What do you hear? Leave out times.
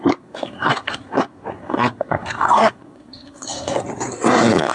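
Freezer frost being bitten and chewed close to the microphone.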